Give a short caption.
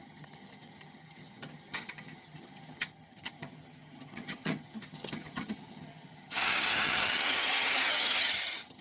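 Electric drill boring into a rendered masonry wall in two runs.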